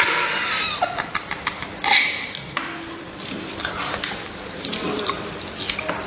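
Close-up wet eating sounds: hands squishing rice into curry and mouths chewing, with many small clicks and smacks.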